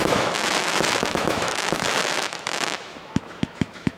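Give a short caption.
Fireworks4All Brotherhood (GF182525-JD) firework firing shot after shot in quick succession, each burst breaking into dense crackling.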